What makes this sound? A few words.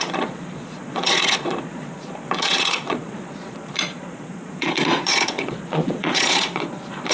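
ratchet wrench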